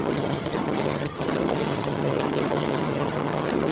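Aerial fireworks: shells launching and bursting in quick, irregular succession, about ten sharp bangs and cracks in four seconds over a steady noisy background.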